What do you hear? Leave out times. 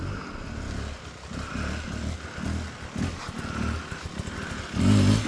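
Enduro dirt bike engines: a low steady idle.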